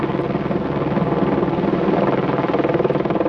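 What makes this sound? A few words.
vehicle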